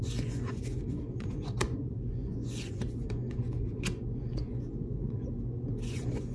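Tarot cards being slid one at a time off the top of a deck onto a knitted blanket: three soft swishes a few seconds apart, with a few light card clicks between them.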